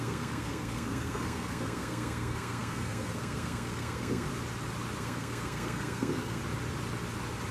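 Steady background hum and hiss with no distinct sounds standing out.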